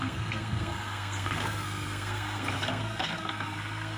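JCB 3DX backhoe loader's diesel engine running steadily while the backhoe digs, with a few short knocks and scrapes from the bucket working the earth.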